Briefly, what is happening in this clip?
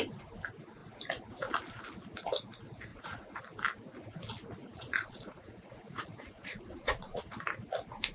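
Close-miked mouth sounds of someone eating soft, creamy mini durian flesh: irregular wet smacks and sticky clicks of chewing.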